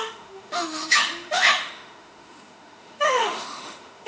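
Baby macaques crying: several short high-pitched calls, each falling in pitch, with the loudest about one and a half seconds in.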